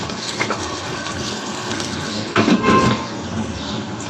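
Chicken curry bubbling steadily in a karahi as its tomato liquid cooks down. About two and a half seconds in, a short clatter of a few knocks with a brief ring as a glass pan lid is set on.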